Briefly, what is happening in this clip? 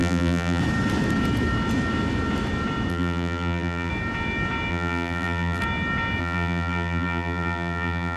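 Double-stack intermodal well cars of a freight train rolling through a grade crossing, the wheels rumbling and clattering.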